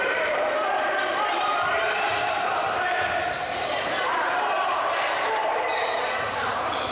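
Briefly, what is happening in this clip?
Sounds of a basketball game in a gymnasium: a basketball dribbling on the hardwood court, with overlapping voices of players, coaches and spectators carrying through the hall.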